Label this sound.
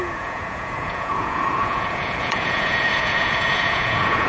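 wind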